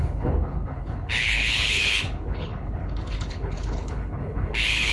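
Two harsh, rasping bird calls, each just under a second long, about three and a half seconds apart.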